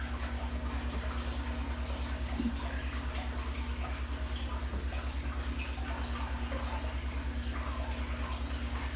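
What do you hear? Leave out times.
Steady rushing noise with a low hum under it and a few faint light ticks.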